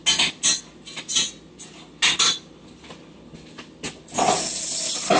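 Clinks and clatter of metal kitchenware, utensils and pot lids, handled at the stove: a run of sharp separate strikes over about four seconds. Then a steady hiss begins.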